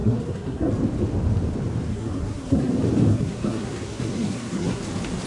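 Thunder rumbling through steady rain, the rumble swelling again about halfway through.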